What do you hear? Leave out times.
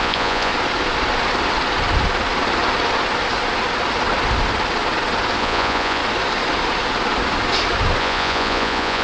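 Steady hiss of background room noise picked up by an open microphone, with a faint steady hum and a few soft low bumps scattered through.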